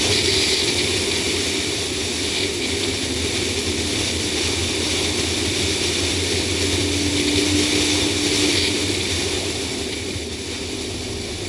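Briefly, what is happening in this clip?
Steady rush of wind and road noise over the engine's drone from a Ford Explorer V8 at driving speed, picked up by a camera mounted on the outside of the hood.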